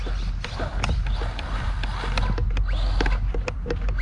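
Footsteps crunching on loose dirt and grit, as a run of short sharp clicks, over a steady low rumble of wind on the microphone. A faint whine of a distant electric RC truck motor rises and falls in the middle of it.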